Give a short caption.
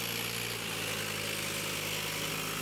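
Diesel farm tractor engine running steadily under load close by as it hauls a loaded sand trolley up a sandy slope, its pitch shifting slightly a couple of times.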